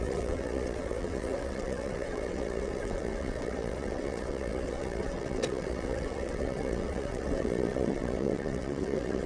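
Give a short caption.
Steady engine and tyre noise of a vehicle travelling along a road, a continuous low drone with a constant hum that holds nearly level throughout.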